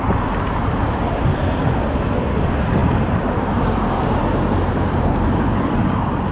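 Steady outdoor street noise, a low rumble of vehicle engines and traffic with no distinct events.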